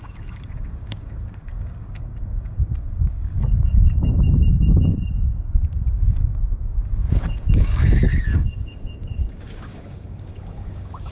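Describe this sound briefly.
A hooked fish is reeled in to the shallow bank.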